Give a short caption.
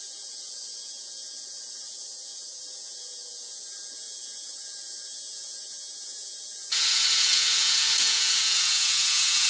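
Modified LEGO Technic 42055 bucket wheel excavator running on its Power Functions XL motor, its plastic gears giving a steady, hiss-like mechanical noise.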